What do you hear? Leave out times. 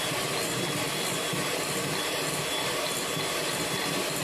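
Electric hand mixer running steadily, its beaters whipping fresh cream in a glass bowl, with a faint high whine over the motor noise.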